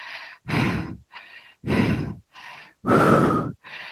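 A woman breathing hard from exertion, close on a headset microphone: three stronger breaths about a second apart, with fainter breaths between them.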